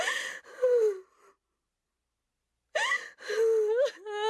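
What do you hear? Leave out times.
A person sobbing and wailing: a run of drawn-out, wavering cries broken by gasping breaths, in bursts with short silent gaps between them.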